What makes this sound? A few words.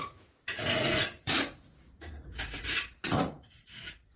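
trowel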